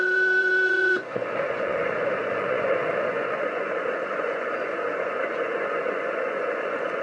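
Two-tone SELCAL call received on HF single-sideband: a high and a low tone sounding together for about a second, the second pair of the call, ending about a second in. Then steady static hiss from the shortwave receiver on the open air traffic control channel.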